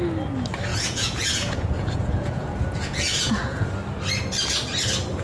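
Several short scrapes of a metal spoon against a pan, scooping melted chocolate.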